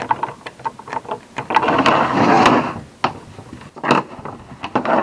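Small hand scraper scratching green corrosion off the metal rivets of a canvas web belt: a run of sharp scratchy clicks, with a longer rasping scrape about two seconds in.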